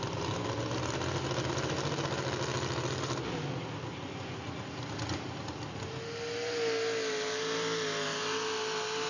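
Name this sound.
tractor engine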